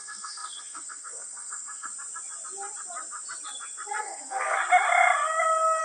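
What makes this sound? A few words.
rooster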